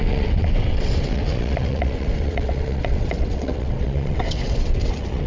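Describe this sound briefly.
Wind buffeting a handheld camera's microphone outdoors.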